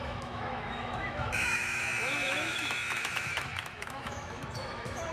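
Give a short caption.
Basketballs bouncing on a hardwood court, with a mix of players' and spectators' voices echoing in a large gym.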